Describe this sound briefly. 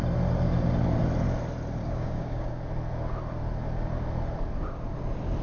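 Yamaha MT-15's 155 cc single-cylinder engine running at road speed, its pitch sliding down and climbing again a few times with throttle and gear changes, over a steady rush of wind and road noise.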